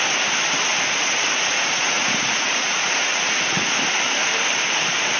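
Waterfall pouring into a rock plunge pool: a steady rushing of falling water.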